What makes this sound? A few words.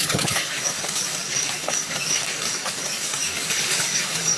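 plastering tool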